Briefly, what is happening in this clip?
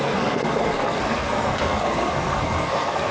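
Small, shallow brook running steadily over a mud and sand bed, an even rush of flowing water.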